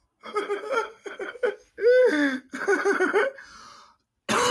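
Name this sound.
laughter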